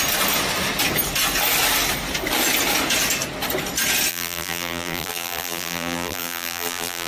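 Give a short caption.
Vertical thread rolling machine running, rolling 5/16-inch threads onto 200 mm steel studs.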